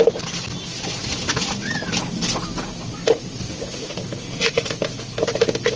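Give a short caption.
Kitchen knife cutting vegetables on a cutting board.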